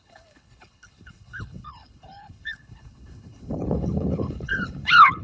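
Labrador retriever puppies whimpering in short, high, falling whines, then a scuffling noise from about three and a half seconds in and one loud yip near the end.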